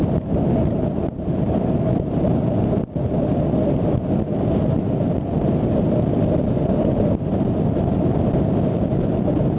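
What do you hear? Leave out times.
A skiff's outboard motor running steadily at speed with heavy wind buffeting the microphone.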